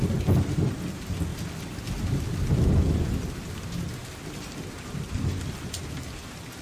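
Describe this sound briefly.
Steady rain falling.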